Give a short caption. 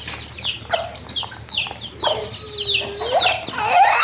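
Chickens clucking and calling, with many short, high, falling peeps from chicks.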